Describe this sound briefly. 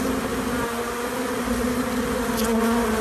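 Swarm of honeybees buzzing.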